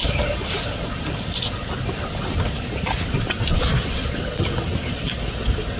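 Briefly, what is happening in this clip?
Person eating noodle soup from a paper cup with a plastic fork: slurping and chewing noodles, with about half a dozen scattered sharp clicks.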